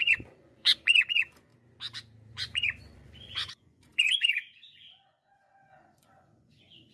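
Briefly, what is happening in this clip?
Sooty-headed bulbul chirping noisily in quick runs of short calls.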